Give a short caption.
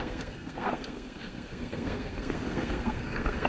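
Downhill mountain bike ridden fast over rough dirt trail: steady tyre and wind rumble with frequent rattling and sharp knocks from the bike as it hits roots and rocks.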